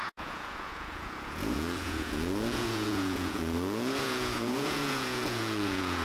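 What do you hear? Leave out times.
VW Lupo fitted with a 1.8-litre turbocharged four-cylinder and a Garrett GT30 turbo, running loud and revving up and down again and again.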